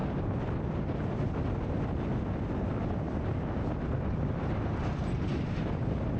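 Strong gale wind buffeting the microphone: a loud, steady low rumble of wind noise.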